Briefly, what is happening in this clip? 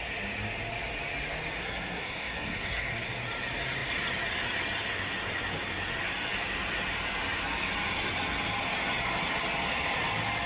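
Bulleid Battle of Britain class steam locomotive No. 34072 257 Squadron approaching slowly with its train, a steady rushing sound without distinct exhaust beats that grows louder as it nears.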